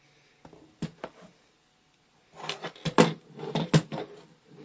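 Hard plastic knocks and clicks as Ryobi 18V battery packs are set on a wooden table and fitted onto 3D-printed plastic holders: a couple of sharp clicks about a second in, then a cluster of knocks and handling sounds from about two and a half to four seconds in.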